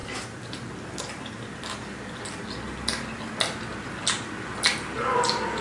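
Close-miked chewing of a mouthful of butter naan with paneer tikka masala: wet mouth clicks and smacks at an irregular pace, growing louder and more frequent in the second half.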